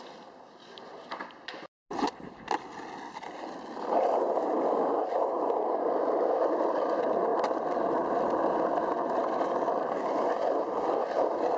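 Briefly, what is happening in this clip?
Skateboard wheels rolling on concrete and asphalt, a steady rushing roll, with sharp clacks of the board popping and landing.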